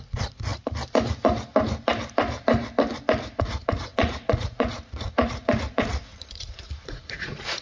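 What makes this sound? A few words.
knife blade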